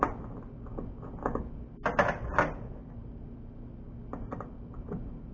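Small metal fittings and hand tools clinking and knocking as they are handled on a steel truck bed: scattered sharp clicks, with a cluster of knocks about two seconds in, over a faint steady low hum.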